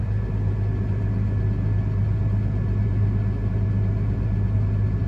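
Farm tractor's engine running steadily, heard from inside the cab, while it drives the grain cart's unloading auger to empty corn into a truck.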